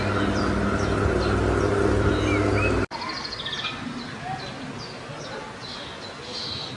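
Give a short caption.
Songbirds chirping and singing in short phrases over a steady low hum.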